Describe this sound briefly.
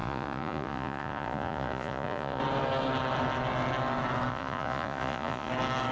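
Several radio-controlled model warbird planes flying at once, their motors and propellers droning as overlapping tones at different pitches that drift slightly.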